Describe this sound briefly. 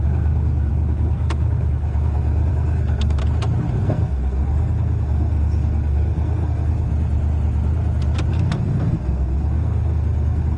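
Twin-turbo 515-cubic-inch big-block Chevy V8 in a 1963 Pontiac running loud and steady at low revs, heard from inside the cabin. Its note shifts briefly a few times, and several sharp clicks sound over it.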